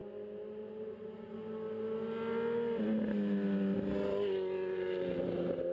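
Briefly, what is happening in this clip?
Honda CB1000R's inline-four motorcycle engine accelerating hard. Its pitch climbs in each gear and drops at each of several upshifts.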